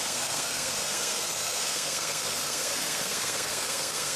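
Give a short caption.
Twin-turbine rescue helicopter idling on the ground with its rotor turning: a steady turbine whine and rush with a faint steady tone.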